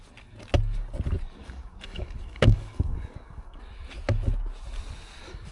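A hiker's footsteps and trekking-pole tips knocking on a rocky path in a few irregular strikes, with wind rumbling on the microphone.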